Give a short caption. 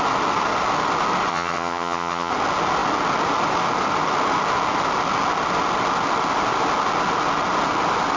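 Handheld gas torch flame burning with a steady hiss while it heats a ring terminal to melt solder into the wire end.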